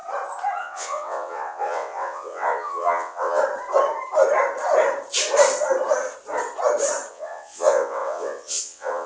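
A dog whining and yipping in a nearly continuous run of short, high cries.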